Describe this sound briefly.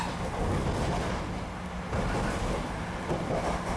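RA2 diesel railbus running along the line, heard from inside the passenger car: a steady rumble with a constant low hum.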